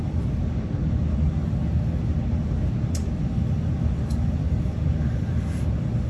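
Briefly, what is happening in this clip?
Steady low rumble of background noise.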